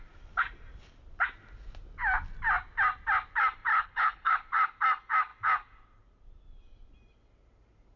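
Turkey hunter blowing a hand-held call to strike up a gobble: a few single notes, then a fast, even run of about a dozen loud notes, about four a second, that stops about halfway through.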